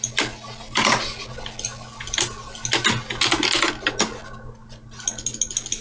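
Typing on a computer keyboard: a series of irregular key clicks, some single and some in quick runs, over a faint steady hum.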